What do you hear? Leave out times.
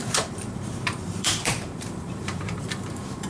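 Sharp clicks and clacks of hard plastic parts of the Fans Hobby MB-08 Double Evil robot figure as it is handled and its shield piece is moved. The clicks are scattered.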